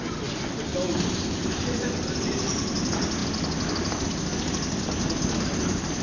Sound effects > Other mechanisms, engines, machines
Notting Hill Wooden Escalator
Recorded in 1989ish of the Nottinghill wooden escalator for the TFL that now no longer exists. A rare sound indeed to have.